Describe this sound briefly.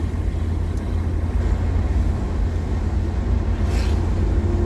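Car driving along a road: a steady low rumble of engine and tyres, with a few short clicks or knocks.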